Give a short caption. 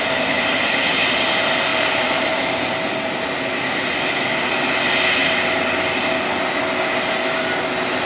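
General Electric GE90 turbofan on a Boeing 777 starting up over a steady airport jet din.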